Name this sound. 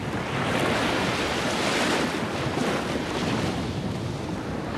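ocean waves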